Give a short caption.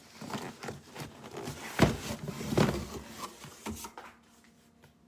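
A cardboard carton being handled and shifted on a stone countertop: rustling and scraping cardboard with a few sharp knocks.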